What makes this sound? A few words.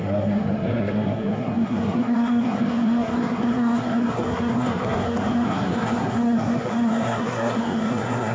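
outboard motor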